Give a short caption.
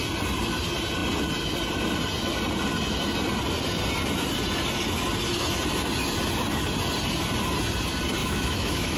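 Covered hopper cars of a freight grain train rolling past: a continuous rumble and clatter of steel wheels on the rails.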